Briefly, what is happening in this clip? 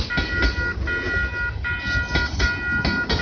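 Freight cars rolling past at a level crossing: continuous rumble with the repeated clack of wheels over rail joints, and a steady high ringing tone held over it throughout.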